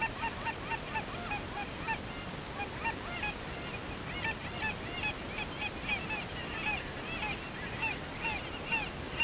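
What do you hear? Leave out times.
A large flock of geese calling, a continuous chorus of many short overlapping honks and yelps.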